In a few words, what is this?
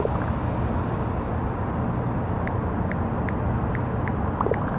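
cricket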